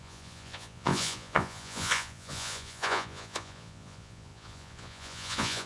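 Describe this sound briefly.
Cotton fabric rustling and rubbing against the sewing table as hands smooth the layers flat and pin them, with several light ticks scattered through.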